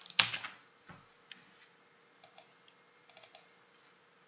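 Scattered clicks of a computer keyboard and mouse: one sharp click just under half a second in, then single clicks and a few short runs of two or three quick clicks. A faint steady hum runs underneath.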